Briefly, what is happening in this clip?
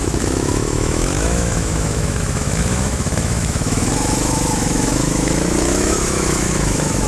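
Trials motorcycle engines under load on a steep, rough trail, the nearest one close up. The pitch rises and falls repeatedly with bursts of throttle.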